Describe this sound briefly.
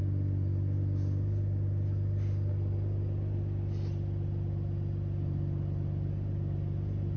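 Toyota A90 Supra's engine idling steadily and loudly through its titanium single-exit exhaust.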